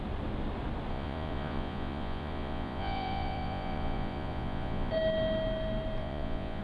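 A station chime on a railway platform: two clear ringing tones, a higher one and then a lower one, each ringing for about two seconds and fading, over a steady background hiss.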